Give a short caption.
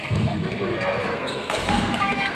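Badminton doubles rally.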